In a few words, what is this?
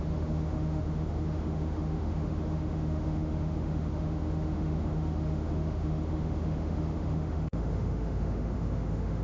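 thresher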